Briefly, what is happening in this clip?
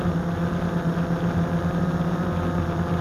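Blade 350 QX quadcopter's brushless motors and propellers humming steadily in flight, heard close up from a camera mounted on the drone.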